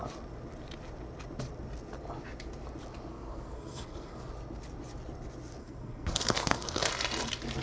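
Trading cards and their pack wrapper being handled by gloved hands: faint light ticks and slides of card on card, then a louder crinkling rustle about six seconds in that lasts about a second and a half.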